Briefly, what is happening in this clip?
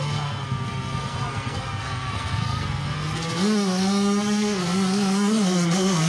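Trail dirt bike engine under load on a steep hill climb.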